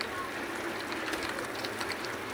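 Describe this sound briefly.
Many fish feeding at the water surface, making irregular small plops and smacking sounds as their mouths break the water, over a steady background hiss.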